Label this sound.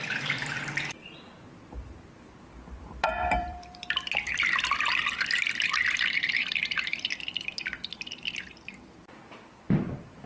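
pouring liquid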